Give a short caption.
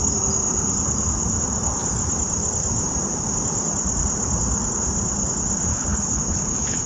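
Insects singing in a steady, high-pitched, unbroken shrill, over a low rumble.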